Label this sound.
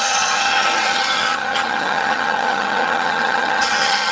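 belt sander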